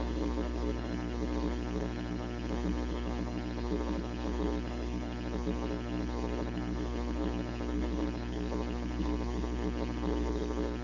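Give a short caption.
Steady electrical mains hum: a low buzz made of many evenly spaced overtones, with no change in pitch or level.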